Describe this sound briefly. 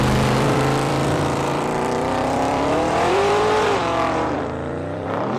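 Twin-turbo 427 cubic-inch LS-based V8 in a 1961 Buick Skylark drag car launching at full throttle, its pitch climbing and dropping back through the gear changes.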